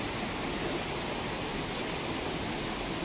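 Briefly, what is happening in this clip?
Rushing water of a forest stream and waterfall, a steady unbroken sound.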